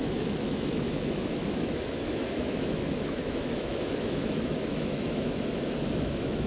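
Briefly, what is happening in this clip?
Steady, even rushing of river water pouring over a weir.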